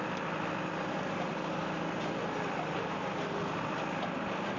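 The four-cylinder diesel engine of a John Deere 5520 tractor running steadily as the tractor drives along a woods track, heard up close from the operator's seat. A few faint clicks and rattles come through over the engine.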